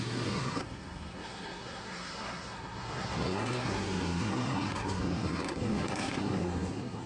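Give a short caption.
Heavy trucks with open exhaust pipes passing and revving, with air horns sounding.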